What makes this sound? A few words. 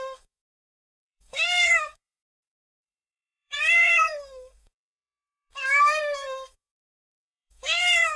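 cat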